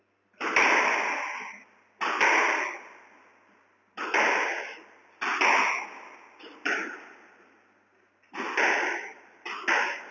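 Squash ball struck by a racket and hitting the court walls, a sharp crack roughly every second and a half, each one echoing in the enclosed court; near the end three hits come closer together.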